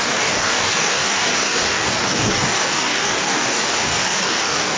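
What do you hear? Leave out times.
Ocean surf breaking on a sandy beach: a steady, unbroken wash of rushing noise.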